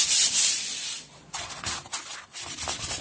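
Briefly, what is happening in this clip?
Sandpaper worked by hand on a wooden board.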